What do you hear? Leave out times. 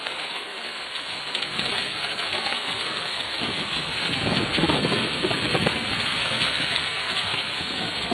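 Steady rushing and crunching of a wheeled dog-team rig rolling over a gravel, leaf-covered trail behind a running husky team, with wind on the microphone.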